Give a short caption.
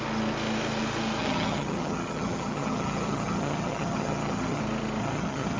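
Riding lawn mower's engine running steadily as the mower is driven.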